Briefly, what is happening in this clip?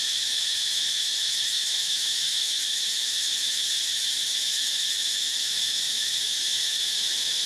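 A steady, shrill chorus of insects buzzing without a break.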